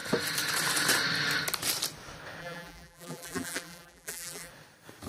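Clear plastic sleeves of VCD cases crinkling and rustling as the discs are handled and turned over, loudest in the first two seconds, then quieter with a few light clicks and taps.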